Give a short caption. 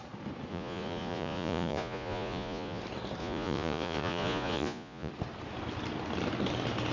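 Fireworks finale.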